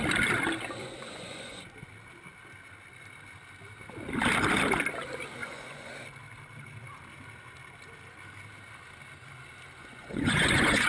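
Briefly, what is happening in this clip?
Scuba diver's regulator underwater.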